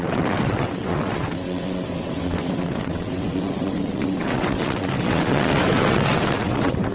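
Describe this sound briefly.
Motorboat engine towing at speed.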